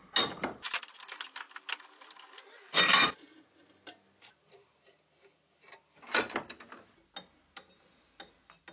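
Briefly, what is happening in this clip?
Steel workshop parts being handled and fitted.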